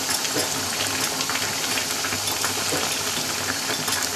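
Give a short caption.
Breadcrumb-coated potato-and-almond cutlets deep-frying in hot oil in a kadai, just put in: a steady sizzling hiss with frequent small crackles and pops.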